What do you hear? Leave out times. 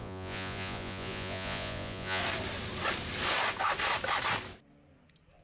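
Hand-lever straw chopper cutting straw.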